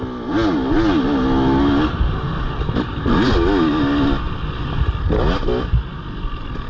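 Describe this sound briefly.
Off-road dirt bike engine revving up and down over and over while riding a race trail, with frequent knocks and clatter from the rough ground.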